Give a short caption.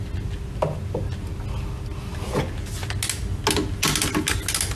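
Ratcheting torque wrench clicking as the split-coupling bolts are tightened, in several short bursts of sharp clicks with pauses in between.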